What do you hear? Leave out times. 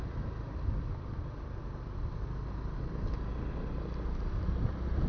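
Motorcycle riding along a road.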